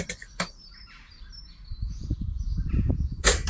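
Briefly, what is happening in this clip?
PCP air rifle firing.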